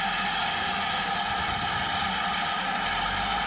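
GWR 5101 Class 2-6-2T steam locomotive blowing off steam through its safety valves: a loud, steady hiss with a ringing tone in it. It starts abruptly and breaks off for a moment near the end.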